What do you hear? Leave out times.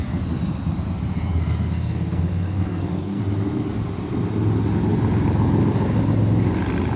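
Witespy quadcopter's electric motors and propellers whining steadily, their pitch wavering as it holds against the wind.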